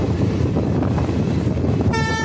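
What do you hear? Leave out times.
Running noise of a passenger train heard from its open coach door, a steady rumble of wheels on rail.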